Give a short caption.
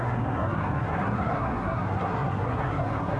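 A motor vehicle's engine running steadily while under way, mixed with wind and tyre noise on an unpaved dirt road.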